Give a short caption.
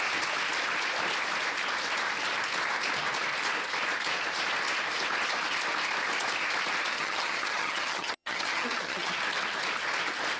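Audience applauding.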